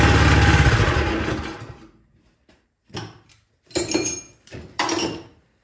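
Cub Cadet snowblower's single-cylinder four-stroke engine firing on starting fluid sprayed into the cylinder. It runs for a moment, then dies away within about two seconds. Running only on starting fluid is the sign that fuel is not getting from the carburetor into the cylinder. Three short bursts of sound follow.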